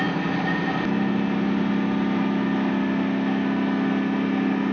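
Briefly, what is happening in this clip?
Railway breakdown crane's diesel engine running steadily.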